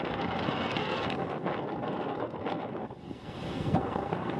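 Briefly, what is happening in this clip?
Atlantic surf breaking and washing over a rocky shore, with strong wind buffeting the microphone throughout.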